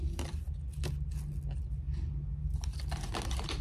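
Cardboard tag being torn and pulled off a small beaded Christmas wreath ornament, with scattered crinkling and rustling.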